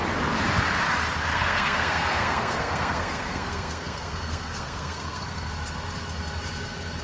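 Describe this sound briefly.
Pan Am Railways diesel-electric locomotive running as it slowly approaches along the track.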